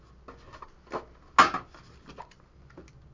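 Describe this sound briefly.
Hands opening a Panini Immaculate basketball card box, the lid slid off and the inner case lifted out: light scrapes and a few sharp knocks.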